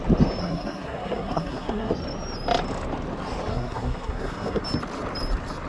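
Steady hiss of light wind and water around a fishing boat on open water, with a few faint taps and clicks from handling fishing tackle.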